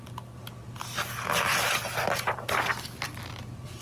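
Pages of a picture book being turned by hand: a few short, faint paper rustles and flicks in the middle.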